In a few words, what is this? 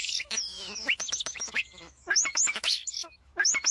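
songbird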